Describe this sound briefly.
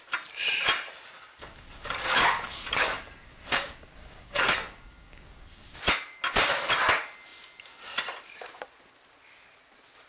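Irregular scraping and knocking as a chimney inspection camera is fed down a metal wood-stove flue, its head and cable rubbing and bumping against the sooted pipe walls. The scrapes come in uneven bursts.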